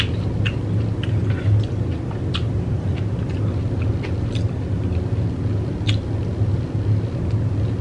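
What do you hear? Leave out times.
Close-up chewing of a mouthful of Xxtra Flamin' Hot Cheeto taco bowl, with scattered short crisp crunches and mouth clicks over a steady low hum.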